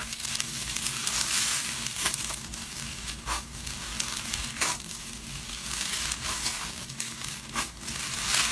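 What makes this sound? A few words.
slime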